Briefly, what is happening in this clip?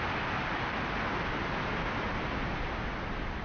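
Storm wind rushing steadily through woodland treetops, a continuous ocean-like rush.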